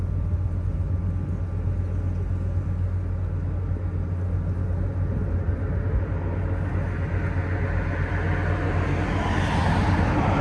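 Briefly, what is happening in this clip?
Outdoor traffic noise: a steady low hum.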